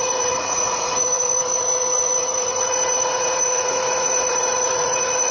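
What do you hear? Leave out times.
Parkside PKA 20-LI A1 cordless 20 V air pump running in deflate mode, sucking the air out of an inflatable mattress through its hose: a steady whine over rushing air.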